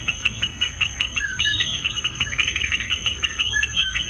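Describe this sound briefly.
Night chorus of common coquí frogs: many overlapping short chirping calls, dense and continuous, with a steady high tone above them.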